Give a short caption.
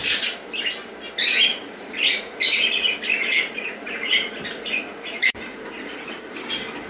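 Pet budgerigars chirping and squawking in a run of short, sharp, rapid calls with quick pitch sweeps.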